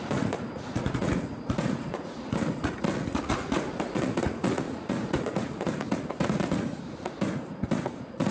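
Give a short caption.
Fireworks going off in rapid succession: dense crackling and popping, with many louder bangs from bursting shells.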